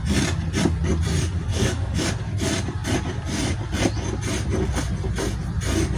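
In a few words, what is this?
wood rasping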